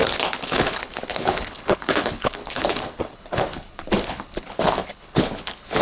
Sound effects > Human sounds and actions
Warlking on dry bark crunch (woody gravel) XY
Subject : Hand held recording of me walking on some tree bark and dusty ground in a barn where we keep the wood. Date YMD : 2025 04 22 Location : Gergueil Indoor, inside a barn where we keep the wood. Hardware : Tascam FR-AV2 Rode NT5 XY mode. Weather : Processing : Trimmed and Normalized in Audacity.
bark, barn, foot, foot-steps, footsteps, FR-AV2, indoors, NT5, Rode, step, Tascam, walk, Walking, wood, woody, woody-gravel, XY